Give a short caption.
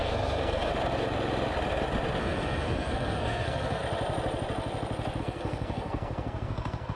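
Small single-cylinder Predator engine of a Coleman pit bike running while the bike is ridden, its revs rising and easing off several times.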